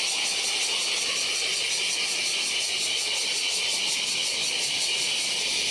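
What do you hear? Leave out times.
A steady high buzzing hiss with a fast fine pulse is the loudest sound throughout.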